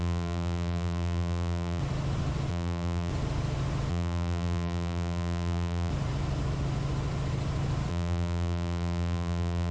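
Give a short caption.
Helicopter in flight: the engine and rotor give a loud, steady drone with a strong low hum that holds unchanged throughout.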